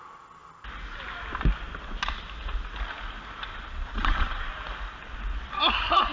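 Hockey rink sound picked up by a skater's action camera: a steady rushing noise with low rumble, broken by three sharp knocks of stick and puck in the first half. Players' voices call out near the end.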